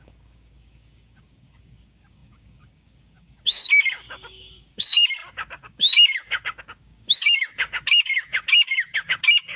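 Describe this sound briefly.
Grey francolin (desi teetar) calling loudly.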